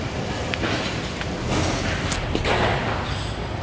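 Steady workshop background noise, a low rumble and hiss, with a few faint clicks.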